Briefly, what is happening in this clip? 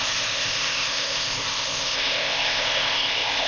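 Steel being MIG welded.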